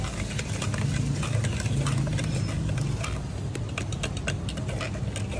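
A metal ladle clinking and scraping against small metal cooking pots of simmering mutton stew, in many short irregular clicks, over a steady low rumble that swells about a second in.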